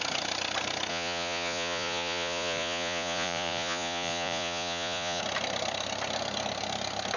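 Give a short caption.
Farmall farm tractor's engine running steadily under load as it tows a pickup truck out of the brush.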